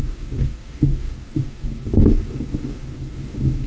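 Low rumbling handling noise with irregular soft thumps, from a handheld camera being moved and gripped. There is one louder knock about two seconds in.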